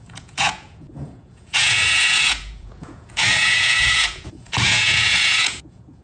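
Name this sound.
cordless driver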